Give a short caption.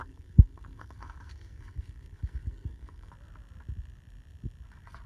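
Pages of a DVD photo booklet being turned and handled.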